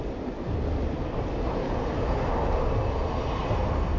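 Low wind and road rumble on the microphone of a bicycle-mounted action camera during the ride, with a broader rushing noise that swells about two seconds in.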